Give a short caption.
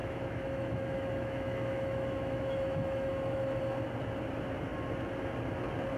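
Steady drone of a large single-boat purse-seine fishing vessel's engines as it passes close by, a low rumble with a steady whine, growing slowly louder.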